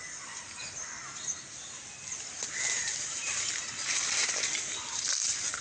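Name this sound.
outdoor ambience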